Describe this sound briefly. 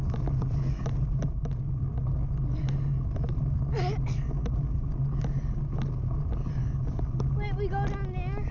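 Wind buffeting the microphone of a camera riding along on a mountain bike, a steady low rumble mixed with tyre noise over grass and leaves.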